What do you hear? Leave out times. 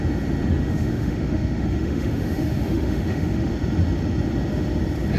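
Yongin EverLine light-metro train running with a steady rumble on its elevated track.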